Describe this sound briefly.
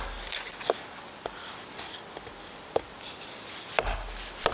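Hatchet splitting wood into kindling on a log: a series of sharp chops at irregular intervals, some in quick pairs and clusters with a dull thud from the log beneath.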